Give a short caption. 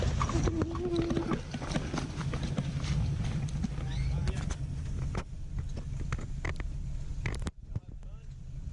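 Ford 460 big-block V8 of an old Ford 4x4 truck running at a slow crawl over rocks: a steady low engine rumble.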